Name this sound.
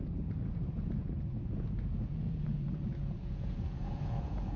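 car engine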